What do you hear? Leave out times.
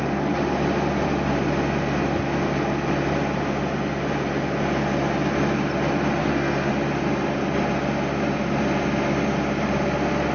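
Diesel engine of a Tata Hitachi crawler excavator running steadily under hydraulic load as the machine works its boom and tracks to come down off a lorry bed.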